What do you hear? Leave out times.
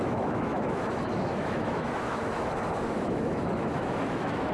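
Steady, dense rushing of wind on the microphone, with no breaks or sudden sounds.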